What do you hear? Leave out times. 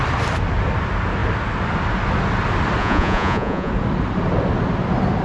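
Steady rumble of road traffic on the bridge overhead.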